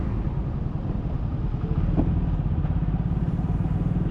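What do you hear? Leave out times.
City road traffic heard during a drive: steady engine and road noise.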